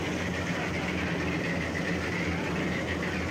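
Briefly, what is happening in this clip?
Engine of a portable drum concrete mixer running steadily under load with a deep, even drone.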